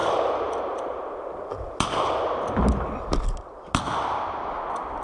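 Three gunshots about two seconds apart, each followed by a long rolling echo, fired by a hunter at a buck running ahead of deer hounds.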